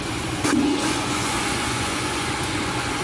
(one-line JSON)
{"title": "East Garfield Park - hot coals dropped into water", "date": "2010-05-30 20:07:00", "description": "summertime sound of hot coals from the barbecue being dropped into a bucket of cold water", "latitude": "41.89", "longitude": "-87.71", "altitude": "186", "timezone": "America/Chicago"}